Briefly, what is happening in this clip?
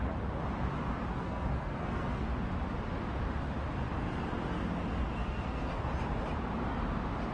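Steady road traffic noise from a busy city street.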